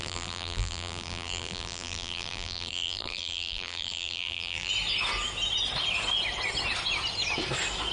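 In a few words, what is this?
bird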